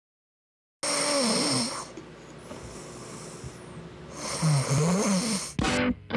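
A person snoring: two long, rasping snores a few seconds apart. Near the end come a few sharp hits.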